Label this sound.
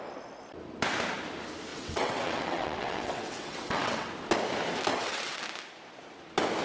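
fireworks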